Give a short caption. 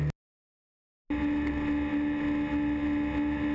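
Honda CBR600RR's inline-four engine running at steady high revs.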